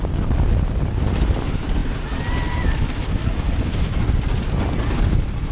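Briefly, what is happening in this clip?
Heavy wind buffeting the microphone and the running rumble of a roller coaster in motion, heard from aboard a car during the ride.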